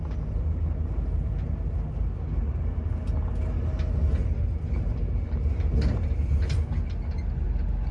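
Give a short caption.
Intercity passenger train running on the rails, heard from inside the carriage.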